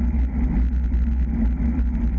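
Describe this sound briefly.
Wind rushing over the microphone of a camera riding on a racing bicycle, a steady loud low rumble mixed with tyre and road noise.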